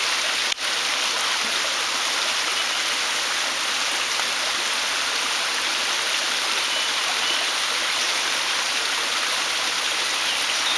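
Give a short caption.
Shallow forest stream flowing over rocks, a steady rushing of water.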